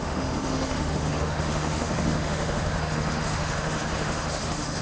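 Volvo semi-truck tractor's diesel engine running steadily as the truck drives and turns, a continuous low throb.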